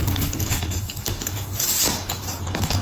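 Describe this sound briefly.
Hands squeezing and pulling thick sticky slime, making many sharp, irregular snapping and crackling pops as it stretches and tears.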